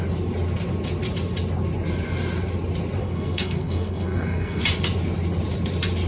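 Small knife cutting and scraping through a hand-held apple as it is cored: scattered short crisp cuts, the sharpest about three and a half and five seconds in, over a steady low hum.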